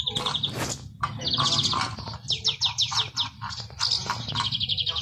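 Small songbirds singing: rapid trills and repeated series of quick falling chirps, one after another, with a sharp click about three-quarters of a second in.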